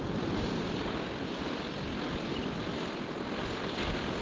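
Surf washing on the beach with wind buffeting the microphone: a steady wash of noise with an unsteady low rumble.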